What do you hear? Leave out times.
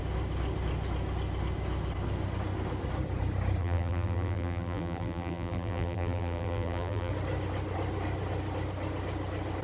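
Belarus MTZ tractor's four-cylinder diesel engine idling steadily.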